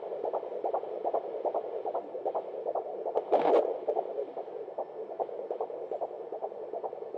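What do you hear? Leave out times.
Fetal heartbeat picked up by a Doppler ultrasound.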